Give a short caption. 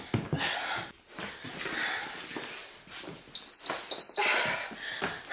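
A woman breathing hard.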